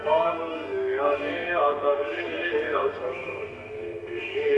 Επαρ.Οδ. Φιλώτας - Άρνισσα, Αντίγονος 530 70, Ελλάδα - Midnight Church Mass
Record by: Alexandros Hadjitimotheou
10 August 2021, 00:30